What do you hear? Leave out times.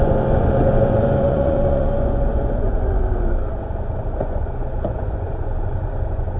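Motorcycle engine accelerating.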